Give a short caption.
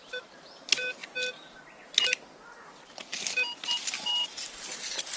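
Handheld metal detector giving repeated short target beeps at several different pitches, low and high, as its coil sweeps over leaf litter, in two clusters with a pause between them. Brief rustles of dry leaves and foliage brushing the coil and shaft.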